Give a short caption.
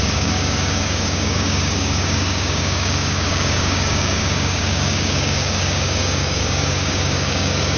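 Charter fishing boat's engines running steadily at cruising speed as the boat heads back to the dock, a constant low drone with a thin steady high whine on top.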